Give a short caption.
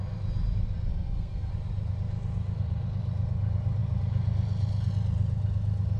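Air horn of an approaching Kansas City Southern diesel locomotive sounding for a grade crossing: a long blast, another long, a short, a long, and a final short. Under it runs the low, steady rumble of the locomotives' diesel engines, growing louder as the train draws near.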